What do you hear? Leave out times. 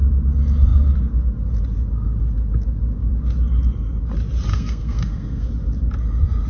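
Low rumble inside the cab of a Ford F-150 with its 5-litre V8 running, the truck hitched to a heavy 31-foot boat trailer.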